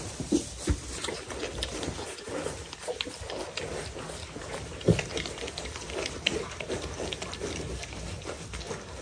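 Mini pig piglets eating watermelon on straw: faint, irregular chewing and crunching clicks with rustling, and a few louder knocks.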